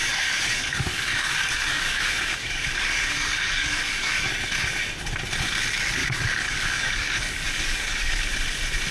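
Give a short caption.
Alpine skis sliding and scraping over packed snow: a steady hiss that swells and eases with each turn.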